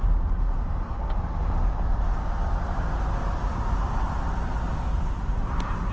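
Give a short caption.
Road noise inside a moving car on a wet street: a steady low engine and tyre rumble with tyre hiss.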